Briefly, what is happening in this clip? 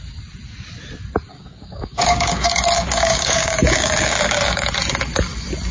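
Popcorn kernels poured from a plastic bag into hot oil in a small pot on a camping gas stove.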